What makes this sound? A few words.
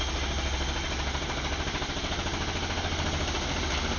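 engine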